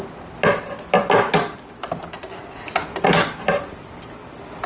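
Handling noises at a sewing machine after stitching has stopped: a few short clattering knocks and rustles in two or three clusters as the fabric is drawn out from under the presser foot and the thread pulled free.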